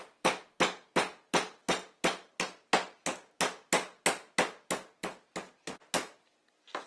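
Meat mallet pounding a thick pork chop on a cutting mat, tenderizing it by breaking down the muscle fibres. Steady, evenly spaced blows come about three a second and stop about five and a half seconds in.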